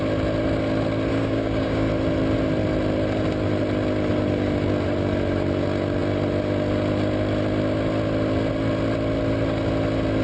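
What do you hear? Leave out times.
Junior sprint car's engine running hard at racing speed, heard from a camera mounted on the car.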